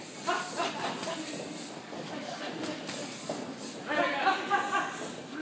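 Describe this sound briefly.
Indistinct voices calling out in bursts, with scattered knocks between them.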